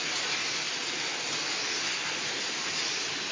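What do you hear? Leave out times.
Automatic cap hot-stamping machines running.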